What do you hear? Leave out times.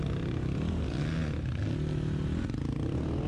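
Enduro dirt bike engines, including the rider's Avantis 250 Pro, revving up and down in short throttle bursts, their pitch rising and falling again and again, with clattering and scraping from the bikes.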